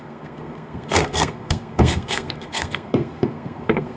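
Milwaukee cordless impact driver driving a screw into the stand's base plate in a series of short, sharp bursts, starting about a second in.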